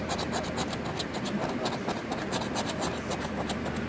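A coin scratching the coating off a lottery scratch-off ticket in quick, steady repeated strokes.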